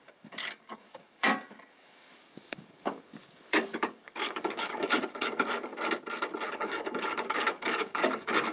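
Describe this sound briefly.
Hand ratchet wrench clicking as it is swung back and forth to run bolts into a minivan's radiator core support. The fast clicking comes in three long spells, with pauses and a few single clicks between.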